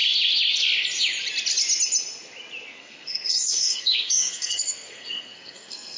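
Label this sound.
birds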